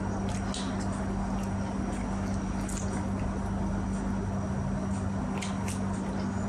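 Small wet clicks and smacks of a toddler chewing a cookie, scattered over a steady low hum.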